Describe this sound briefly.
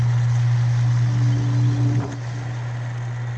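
Metal lathe running with a steady low hum as it turns a short bar stock part in its chuck.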